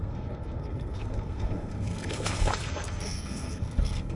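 Water splashing and sloshing beside a boat hull as a landing net is dipped in to scoop a hooked Port Jackson shark, over a steady low rumble. There is a louder splash about halfway through and a knock near the end.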